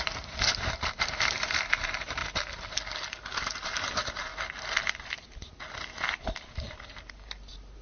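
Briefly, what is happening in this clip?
Close-miked handling sounds: a scatter of small taps and clicks.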